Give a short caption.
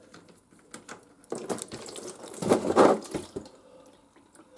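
Small clicks as an oil drain plug is unscrewed by hand.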